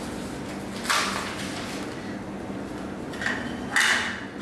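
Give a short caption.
Plastic parts of a Nespresso Essenza Mini coffee machine being handled and fitted by hand.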